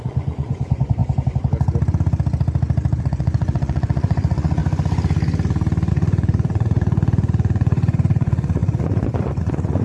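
Royal Enfield Bullet's single-cylinder engine running under way, its exhaust beat a steady, even thumping, heard from the pillion seat.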